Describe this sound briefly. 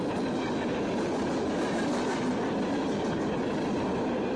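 Open-top hopper cars of a CSX freight train rolling past close by at speed: the steel wheels on the rails make a loud, steady rolling noise with the clickety-clack of wheels over the rail joints.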